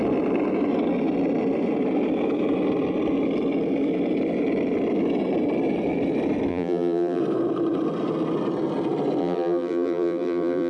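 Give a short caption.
Simulated V8 engine sound from the RC crawler's sound system, a continuous loud rumble as the Axial SCX10 scale truck crawls along.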